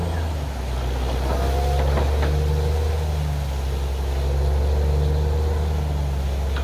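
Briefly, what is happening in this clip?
Borewell drilling rig's engine and compressor running hard.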